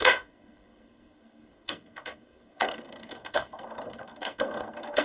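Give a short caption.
Small magnetic balls snapping together in sharp clicks, singly and in quick runs, as strips and sheets of balls are pressed into place.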